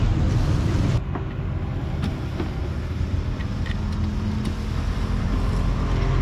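Steady low drone of a motor vehicle's engine and road traffic close by, with a few light metallic clicks of tongs turning pork on a grill.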